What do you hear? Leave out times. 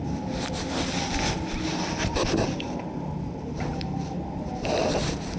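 A cat brushing against and bumping a GoPro that lies on the floor: fur rustling on the camera, with a few knocks.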